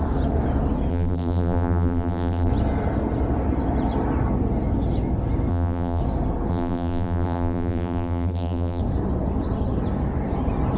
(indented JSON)
{
  "title": "Rue Leconte De Lisle, Réunion - TOURISME À LA RÉUNION.",
  "date": "2020-02-16 07:34:00",
  "description": "48 HÉLICOPTÈRES ET 16 ULM CE MATIN.\nVoir aussi",
  "latitude": "-21.14",
  "longitude": "55.47",
  "altitude": "1182",
  "timezone": "Indian/Reunion"
}